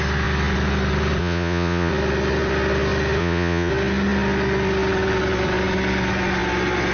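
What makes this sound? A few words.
truck engine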